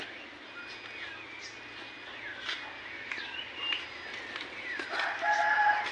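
Birds calling: many short, falling chirps throughout, then a louder held call about five seconds in that lasts about a second.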